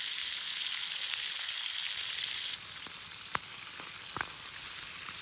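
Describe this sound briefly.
Squid rings frying in sunflower oil in a pan.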